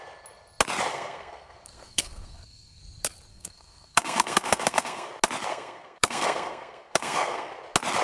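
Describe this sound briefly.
Glock 43X 9mm pistol firing strings of quick shots, each a sharp crack with an echoing tail, with short pauses between strings. A few brief metallic pings ring out among the shots.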